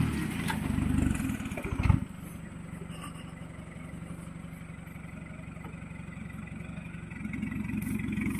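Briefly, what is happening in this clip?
Isuzu 4x4 pickup laden with oil palm fruit bunches, its engine revving up and down in swells as it works through mud, settling to a steadier, quieter run between.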